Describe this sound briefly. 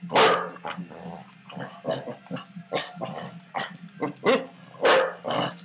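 Puppies barking during rough play, about half a dozen loud barks.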